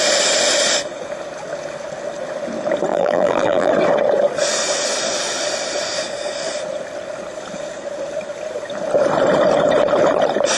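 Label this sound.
scuba regulator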